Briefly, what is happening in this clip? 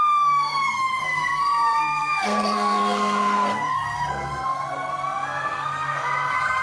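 Several fire truck sirens sounding at once as the trucks pass: overlapping wails rising and falling in pitch, with a rapid yelp beneath them.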